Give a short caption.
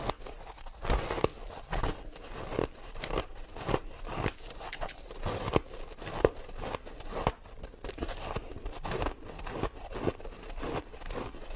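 Soft crushed ice being bitten and chewed close to a clip-on microphone.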